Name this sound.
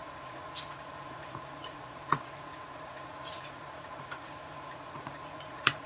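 wire cutters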